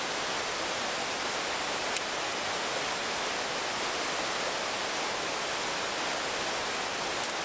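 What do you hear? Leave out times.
Waterfall rushing, a loud, steady, even noise of falling water.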